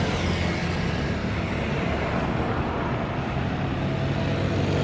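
Jet engines of a twin-engine widebody airliner at takeoff thrust as it lifts off and climbs out: a loud, steady roar with a deep rumble underneath, the high hiss thinning a little midway.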